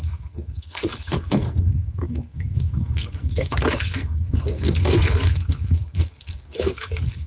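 Water sloshing and lapping against a small boat's hull in irregular splashes, over a steady low rumble.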